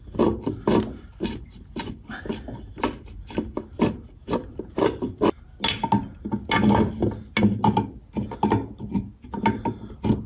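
Irregular clicks, clunks and scrapes of steel transmission parts being worked by hand inside a 1953 Dodge three-speed transmission case, as gears and the shaft knock against each other and the case.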